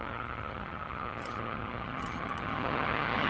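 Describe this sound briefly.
Boeing 787 Dreamliner jet airliner landing and rolling out, with a steady engine noise and a whine that falls slowly in pitch.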